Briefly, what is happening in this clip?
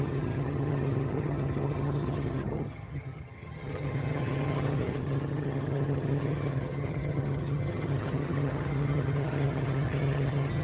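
A small vehicle's engine running steadily as it is driven.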